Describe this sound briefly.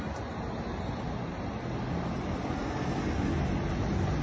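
Street traffic: cars driving past.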